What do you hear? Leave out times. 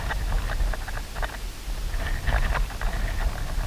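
Wind buffeting the microphone as a steady low rumble, with irregular rustling and scraping crackles over it.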